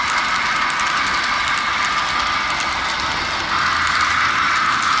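N scale model freight cars rolling past on the track: a steady rush of small metal wheels on the rails with light clicking, a little louder from a few seconds in.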